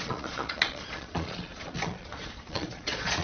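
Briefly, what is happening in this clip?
A Siberian husky eating dog food softened with warm water from a metal bowl: quiet, irregular chewing with small clicks.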